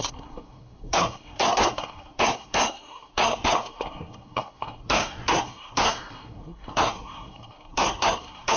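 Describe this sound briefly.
Grand Power X-Calibur pistol firing rapidly through an IPSC course of fire: dozens of loud shots, mostly in quick pairs (double taps), with short pauses between strings as the shooter moves from port to port.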